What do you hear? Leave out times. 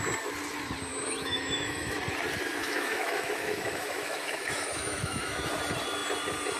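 Hydraulic pump of a Hidromek H4 500 Metalhobi RC model excavator running steadily with a hum and a whine that shifts in pitch as the arm and bucket work.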